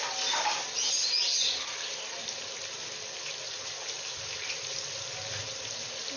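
Sliced onions sizzling in hot oil in a pot: a steady hiss, with a louder spell of crackling between about half a second and two seconds in.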